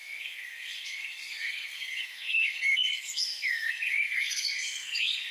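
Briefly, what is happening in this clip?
Many birds chirping and calling together.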